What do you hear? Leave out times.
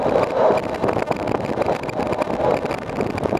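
Jet noise from a Boeing 737-800.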